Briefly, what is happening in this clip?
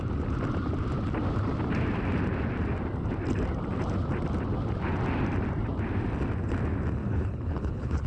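Wind buffeting the microphone over the rumble of a mountain bike's knobby tyres rolling fast down a loose gravel road, with a constant clatter of stones and the bike rattling over bumps.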